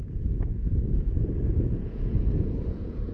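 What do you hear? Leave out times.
Low wind rumble on the camera microphone, with occasional knocks and bumps from the camera being handled.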